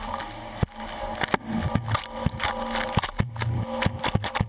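Boat hull running through choppy water with spray and water striking a camera mounted at the waterline: a rapid, irregular run of splashes and sharp knocks over the steady hum of the boat's motor.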